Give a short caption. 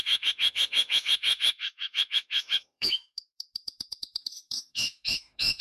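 Long-tailed shrike (pentet) singing in loud, sharp, high notes.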